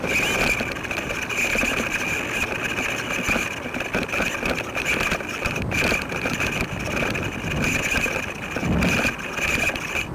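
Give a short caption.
Wind buffeting the microphone of a camera rig hanging from a kite.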